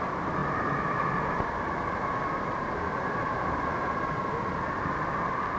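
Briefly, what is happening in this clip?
Steam locomotive standing at a station platform: a steady hiss with a held tone in it.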